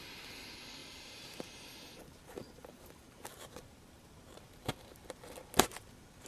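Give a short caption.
Hands handling small plastic objects and packaging: scattered light clicks and knocks.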